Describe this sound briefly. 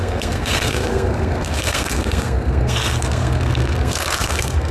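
Footsteps crunching and crackling irregularly through dry leaves and brush.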